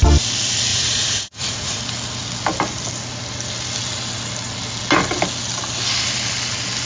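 Ribeye steak sizzling steadily in a hot grill pan, with a few short clicks and scrapes of a spatula against the pan as the steak is turned and pressed.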